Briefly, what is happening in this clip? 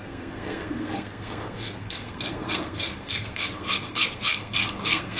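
Razorock Blackhawk single-edge safety razor scraping through three-day stubble in short strokes.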